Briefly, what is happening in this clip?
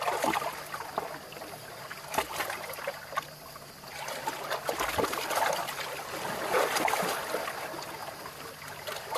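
Small sea waves lapping and splashing against shoreline rocks.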